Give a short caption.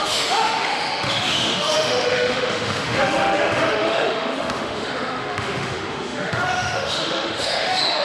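Basketball bouncing on a hardwood gym floor during play, with players' voices calling out over it, echoing in a large hall.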